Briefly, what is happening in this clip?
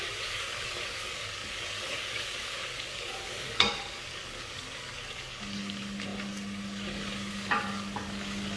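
Chopped onions frying in oil in a stainless steel pot.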